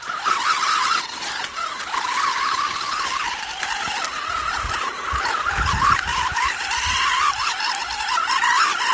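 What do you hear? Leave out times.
WLtoys 12428 RC crawler's electric motor and gears whining as it drives over sand and stones, the pitch rising and falling with the throttle.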